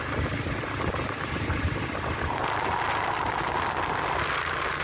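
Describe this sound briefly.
Wind buffeting the microphone on a moving motorbike, with the engine and road noise running beneath.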